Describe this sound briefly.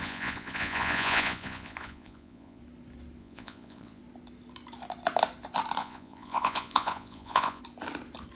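Thin flakes of ice coated in matcha powder being bitten and chewed close to the microphone.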